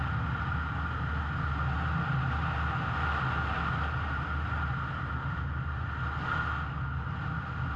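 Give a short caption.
An engine running steadily: a deep, even rumble with a steady higher hum over it.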